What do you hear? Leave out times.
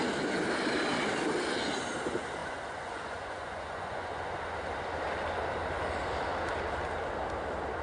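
New Jersey Transit GP40PH-2B diesel locomotive and its passenger coaches passing close by at speed.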